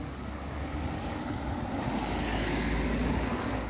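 A car passing on the street, its engine and tyre noise swelling to a peak about three seconds in, then fading.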